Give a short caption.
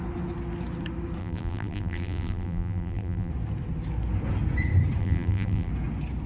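A steady low engine hum.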